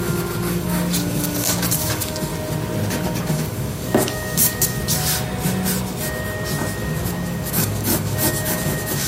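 Graphite pencil sketching on paper: faint, light scratching strokes as the outline is drawn, with one sharp tap about four seconds in.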